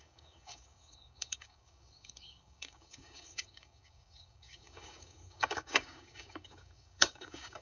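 Small plastic clicks of crimped wire terminals being pushed home into a new air flow meter connector body, a handful of ticks over a faint low hum, with a sharper click about seven seconds in.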